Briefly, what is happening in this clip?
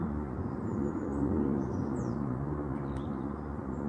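Outdoor garden ambience: a steady low rumble that slowly fades.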